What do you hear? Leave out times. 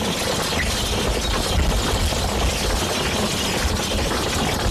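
Star horse-drawn corn drill at work, pulled over harrowed soil by a pair of horses: a steady, even rushing noise with no clear rhythm.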